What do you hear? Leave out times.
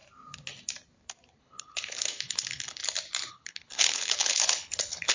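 A Fruit Pop lollipop's plastic wrapper being crinkled, torn open and peeled off by hand.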